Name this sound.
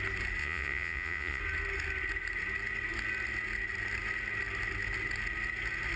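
snowmobile engine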